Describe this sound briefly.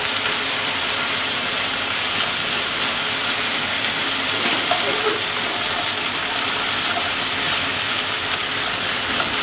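Sliced onions and potato chunks sizzling steadily in a pot with fried bacon as they are stirred and turned with wooden cooking chopsticks.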